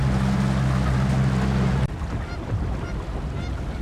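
Boat motor running steadily, cut off abruptly about one and a half seconds in. After that a flock of birds calls over the water, many short calls overlapping.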